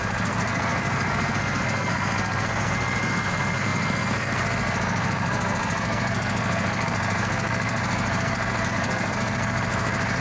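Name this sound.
rice mill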